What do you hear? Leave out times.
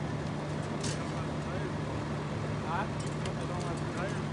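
A school bus fully engulfed in fire, burning with a steady roar and scattered sharp pops and crackles. Underneath runs a constant low engine hum, as from a vehicle idling nearby.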